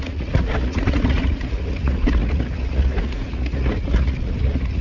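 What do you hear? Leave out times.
Mountain bike descending a rough, rocky trail: tyres rumbling and skittering over rocks and roots, with the chain and frame rattling over the bumps and wind on the microphone.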